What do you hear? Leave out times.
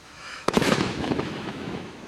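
FP B307 "Armageddon" 120-shot multi-calibre firework cake firing.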